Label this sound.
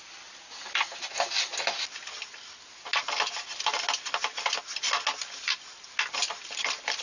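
dough kneading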